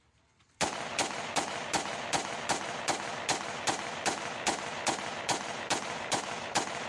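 A 30-bore (7.62×25 mm Tokarev) pistol fired in a rapid string of about seventeen shots, some two and a half a second, starting about half a second in and stopping near the end.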